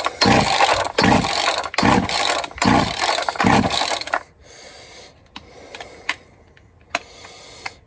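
Poulan 2150 two-stroke chainsaw being pull-started: about six quick rasping rope pulls, under a second apart, turning the engine over without it firing. Then a few faint clicks as the saw is handled.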